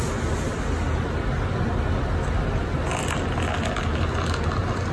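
Steady low rumble of a vehicle in motion, with an even noise haze over it.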